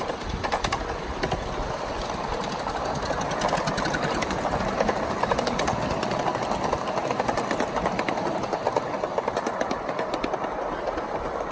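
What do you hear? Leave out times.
Steel wheels of a 1-inch-scale riding train rolling along the track, heard from one of its cars: a steady rolling noise with many small clicks and rattles.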